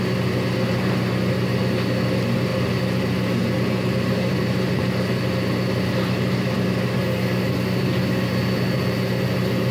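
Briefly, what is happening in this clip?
Steady low hum, unchanging.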